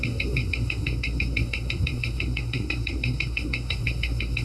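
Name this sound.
watch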